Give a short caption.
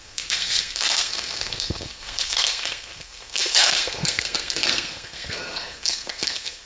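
Foil wrapper of a Panini Elite football card pack crinkling faintly as it is torn open and pulled apart.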